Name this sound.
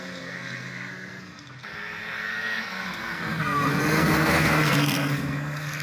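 snowmobile engine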